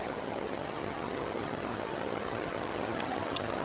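Steady rushing outdoor background noise with no distinct events, broken only by a couple of faint clicks about three seconds in.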